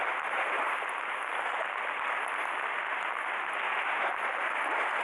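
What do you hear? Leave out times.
Heavy rain falling steadily, a dense even hiss of countless small drop hits.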